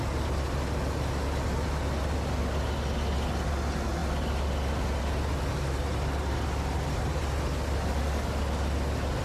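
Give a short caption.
Massey Ferguson 86 combine harvester running steadily while cutting wheat: its engine and threshing machinery make a loud, even drone with a strong low hum, heard from the driver's seat.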